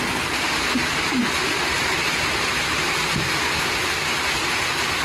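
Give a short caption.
Steady rain hissing on and around a sheet-metal shelter.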